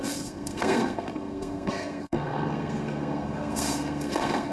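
Tennis racket striking the ball on a serve, twice, about three and a half seconds apart: each a sharp pop, the second loud too, over a steady low background hum.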